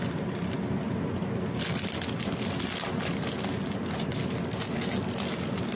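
Thin clear plastic packaging crinkling as hands handle it and pull out the label stickers, with louder rustles about one and a half and two and a half seconds in.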